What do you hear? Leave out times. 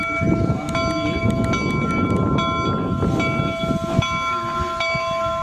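Replica Union Pacific No. 119 steam locomotive's bell rung over and over in a steady rhythm.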